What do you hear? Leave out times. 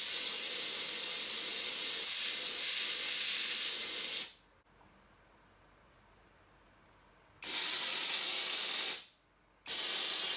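Jet of steam hissing from the wand of a 6-bar Eumax SJ6-4LG steam cleaner, switched on and off with the foot pedal.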